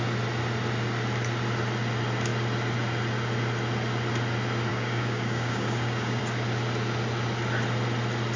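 Steady low hum with a hiss over it, and a few faint light ticks scattered through.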